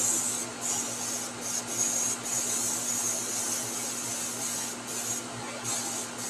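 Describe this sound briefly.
Airbrush hissing as paint is sprayed.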